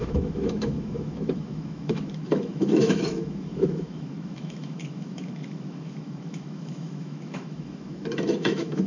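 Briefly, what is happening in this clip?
Nichrome wire and the metal ice-cutter grid of an undercounter icemaker being handled while it is restrung: scattered light clicks, taps and rustles.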